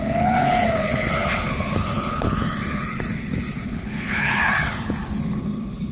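FPV racing quadcopter's brushless motors whining, the pitch wavering up and down with the throttle. About four and a half seconds in, the whine swells louder with a quick rise and fall in pitch, then fades. A sharp click about two and a half seconds in.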